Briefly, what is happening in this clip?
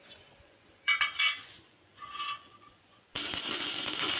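A few sharp metal clinks, one ringing briefly, as steel parts are set on a steel plate.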